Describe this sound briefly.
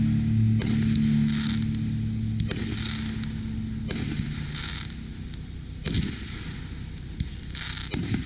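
Aerial fireworks shells bursting: about nine sharp bangs at uneven intervals, with short spells of high crackling hiss between them.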